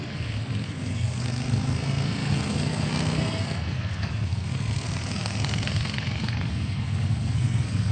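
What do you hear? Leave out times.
Several motorcycle engines running as cruiser motorcycles pull away one after another.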